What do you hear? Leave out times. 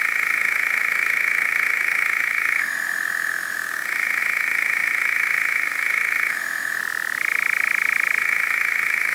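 European nightjar churring.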